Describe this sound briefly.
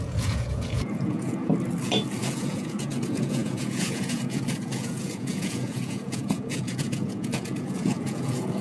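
Kitchen food-prep sounds: quick runs of utensils clicking and clinking against dishes.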